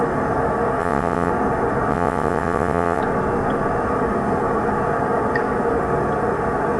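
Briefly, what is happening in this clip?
Steady rush of water flowing into a glass tank, with a faint hum of steady tones in it. A few light clicks stand out.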